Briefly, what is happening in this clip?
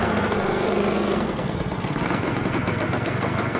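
Old Bajaj Super scooter's two-stroke engine running at raised revs under load, turning a rope winch drum fitted in place of its rear wheel to hoist a load.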